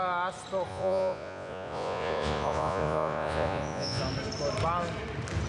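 Game sounds on an indoor hardwood basketball court: a ball bouncing in short knocks, with brief sneaker squeaks about three and a half seconds in. Voices call out over it.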